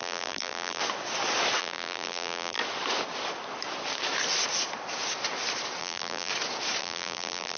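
Socket wrench being worked to loosen an ignition coil hold-down bolt on a Toyota VVT-i engine's valve cover: continuous scratchy rubbing, with a few sharp clicks scattered through it.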